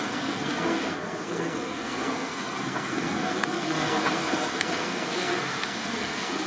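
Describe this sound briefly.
Wet squelching and slapping of raw chicken pieces being turned over by hand in water in a large metal cooking vessel, over a steady background noise.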